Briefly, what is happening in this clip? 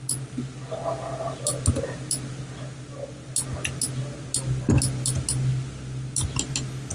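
Irregular, fairly quiet clicks of a computer mouse and keyboard, sometimes in quick pairs, over a faint steady low hum.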